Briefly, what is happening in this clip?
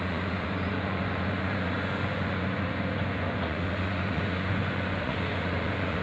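Diesel engine of a Hitachi hydraulic excavator running steadily under load as the machine works itself out of deep mud, with a few faint knocks.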